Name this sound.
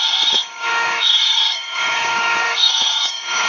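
table saw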